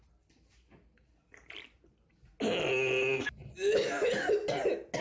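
A young man coughing and choking hard on a drink: about two and a half seconds in, one long, loud, strained cough, then a run of rough coughs and throat-clearing.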